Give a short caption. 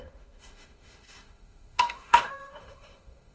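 Light metallic clicks and clinks as a bladed spoke holder and an internal nipple wrench are fitted to and turned on a carbon wheel's aero spokes, several clicks leaving a short ringing note from the tensioned spokes.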